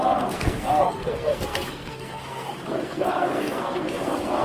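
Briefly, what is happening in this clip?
A crowd of marchers shouting together, many raised voices overlapping.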